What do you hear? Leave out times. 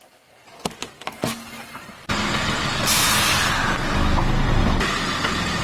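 A car tyre rolling slowly over asphalt and crushing sweets one after another, sugar flowers, a chocolate wafer bar and a heap of lollipops, under the low rumble of the tyre.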